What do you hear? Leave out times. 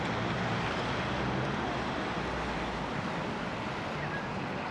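Road traffic.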